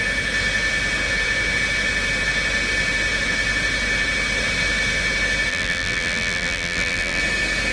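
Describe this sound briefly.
McDonnell Douglas F-4E Phantom II's twin General Electric J79 turbojets running steadily on the ground, a constant high whine over an even rush with no change in pitch.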